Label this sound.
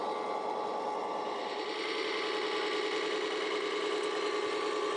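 RC dumper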